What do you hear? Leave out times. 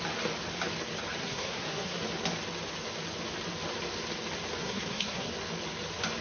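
A pan of sliced luffa and pork bubbling and sizzling in a sauce while being stirred with chopsticks, with a few sharp clicks of the chopsticks against the pan.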